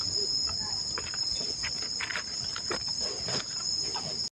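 Steady high-pitched drone of forest insects, two even tones held throughout, with scattered crackling rustles of dry leaves as hands dig a mushroom out of the leaf litter. The sound cuts out briefly near the end.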